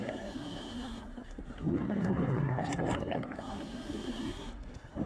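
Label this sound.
scuba breathing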